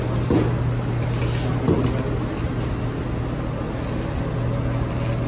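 A steady low hum, with three sharp knocks: one just under half a second in, the next about a second and a half later, and a softer one near the end.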